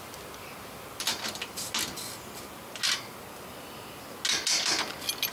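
Metal clicks and taps from a hand tool and clamp hardware as an end clamp is fitted and tightened against a solar module's frame. A few scattered clicks, then a quicker run of louder clicks near the end.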